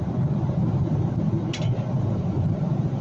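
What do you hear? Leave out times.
Steady airliner cabin noise in flight: an even, deep rush of engines and airflow.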